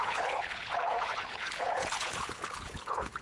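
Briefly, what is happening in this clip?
Great cormorants at a lake nesting site.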